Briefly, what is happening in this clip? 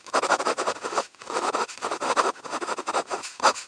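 Scratchy strokes of a pen writing on paper, in short irregular runs.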